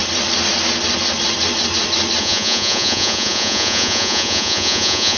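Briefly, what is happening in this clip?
Myford ML7 lathe running steadily while turning down the diameter of a 20mm bolt for a pulley seat, with a steady high whine.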